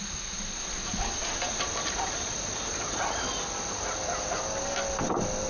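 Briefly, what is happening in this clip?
Crickets chirring steadily in a high-pitched band.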